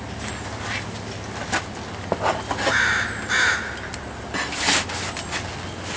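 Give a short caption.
Wooden beehive parts knocking and clicking as the hive's cover and boxes are handled.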